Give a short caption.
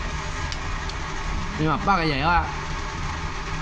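A man's voice in three short utterances, one of them a brief hum, over a steady background hiss and low rumble.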